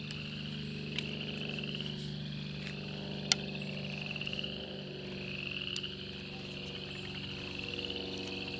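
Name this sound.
frog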